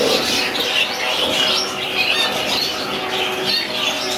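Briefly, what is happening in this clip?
Many caged birds chirping and calling over one another, a continuous chatter of short high chirps from a mixed collection of lovebirds, budgerigars, finches and cockatiels.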